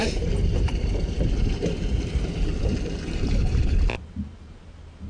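Water lapping and gurgling against a small boat's hull under a low wind rumble on the microphone. About three and a half seconds in it cuts off sharply to a much quieter low hum with faint soft thumps.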